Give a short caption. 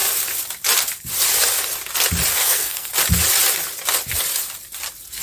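Small paper slips being folded and handled: repeated paper rustling and crinkling, with a few soft thumps.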